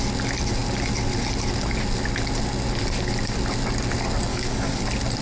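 A yellow Labrador licking whipped cream off metal mixer beaters: a run of small, irregular wet smacks and clicks of tongue and mouth on the metal. A faint steady low hum lies underneath.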